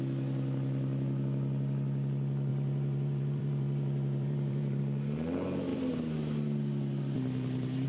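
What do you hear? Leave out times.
Exhaust of a 2004 Nissan 350Z's VQ35DE 3.5-litre V6 through a 2.5-inch straight pipe from the Y-pipe back, with no mufflers or resonators.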